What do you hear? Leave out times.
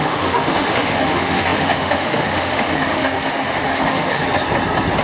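Crawler bulldozer working: a steady diesel engine under load.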